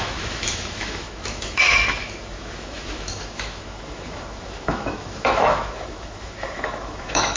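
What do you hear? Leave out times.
A metal ladle knocking against a pot and ceramic bowls as stew is served, with chopsticks clinking among the dishes. There are about a dozen irregular clinks and knocks, some ringing briefly.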